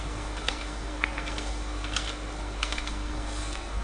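Computer keyboard typing: about a dozen irregular keystrokes as code is entered, over a faint steady hum.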